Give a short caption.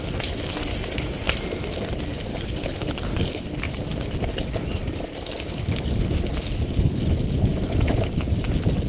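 Mountain bike rolling over a dirt and gravel track.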